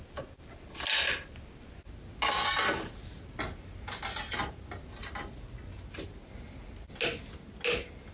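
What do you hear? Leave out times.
Scattered light metal clicks and ticks from a hand key, bolts, rotors and pads being worked on a SRAM Maven four-piston brake caliper.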